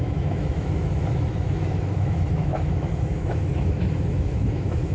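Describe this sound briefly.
Railroad train cars rolling past at a steady pace over a crossing, wheels clicking irregularly over the rail joints above a steady low rumble.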